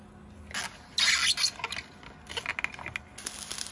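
Small food-handling sounds over a bowl of ramen broth: a few short rustles, scrapes and liquid drips, loudest a little over a second in.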